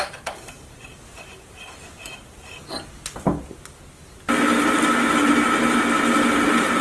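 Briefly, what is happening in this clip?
Milling machine running a twist drill through a metal plate.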